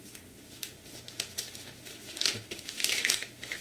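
Plastic packaging crinkling as it is handled, in quick irregular crackles that grow busier and louder a little past halfway.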